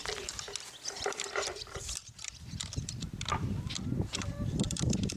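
Light metallic clicks and clinks of antenna hardware and fittings being handled at a hexbeam's centre hub. A low rumble comes in about two and a half seconds in.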